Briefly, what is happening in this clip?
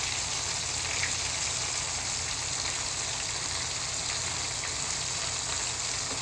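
Cherry tomato halves and chopped aromatics sizzling in hot oil in a frying pan.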